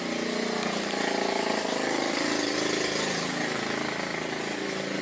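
A motor engine running steadily, growing a little louder to a peak about one and a half seconds in and then easing off.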